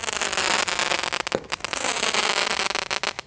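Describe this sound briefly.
A Mori 12-shot jhumar aerial firework cake firing.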